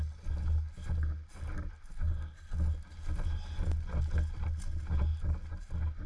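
Wind buffeting and handling thumps on a body-worn action camera's microphone while the wearer walks over grass. The low rumble pulses about twice a second, in step with the footfalls.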